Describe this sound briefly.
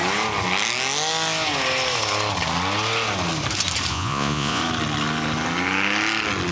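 Formula Offroad buggy's engine revving hard as it climbs a steep gravel hill.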